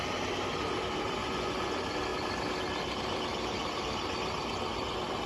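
Ribon RUR 1000 cylindrical grinder running, a steady, even machine hum with no knocks or rattles, which the owner takes as the sign of a sound wheel spindle.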